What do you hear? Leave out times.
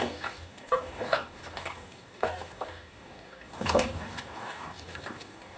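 Hands working a wet herb-and-spice marinade into a raw whole chicken, pushing it under the skin.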